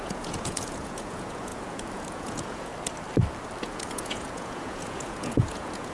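Two short dull thumps about two seconds apart, the first the louder, with a few faint ticks and clicks between them over a quiet background.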